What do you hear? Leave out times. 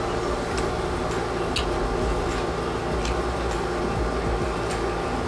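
Steady hum of a room air conditioner, with a few short, sharp clicks from chewing crisp unripe mango.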